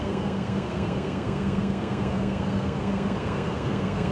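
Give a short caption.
E5-series Shinkansen pulling away from the platform and slowly gathering speed: a steady low hum from the train's running equipment, under an even rolling noise.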